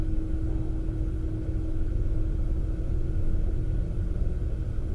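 Steady low rumble with a faint constant hum underneath: indoor room tone, with no distinct events.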